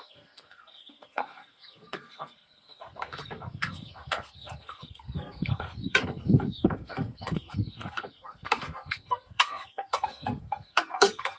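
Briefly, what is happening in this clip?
Chickens clucking, with many short, high, falling calls in quick succession.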